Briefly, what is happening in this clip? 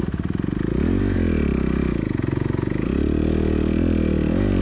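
Kawasaki KX250F four-stroke single-cylinder dirt bike engine running under the rider's throttle on a rough trail. It starts at a fairly steady low pitch.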